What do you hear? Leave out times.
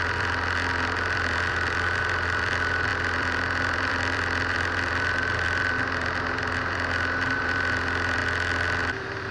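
Cabin noise of a Robin DR400 light aircraft in flight.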